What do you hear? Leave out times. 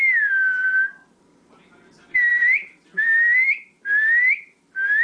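A person whistling.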